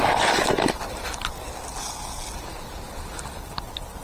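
Small fishing feeder pellets poured from a foil bag into a plastic bait tub, a brief rattle and rustle in the first second, followed by a few faint clicks as the tub is handled.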